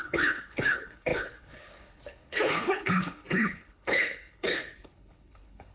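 A woman coughing in two fits of short coughs, the second starting about two seconds in. It is the cough of someone several days into an illness.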